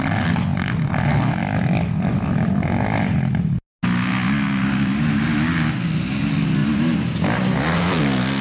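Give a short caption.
Several race quads' engines revving hard on a dirt track, pitch rising and falling as riders open and close the throttle through the turns and jumps.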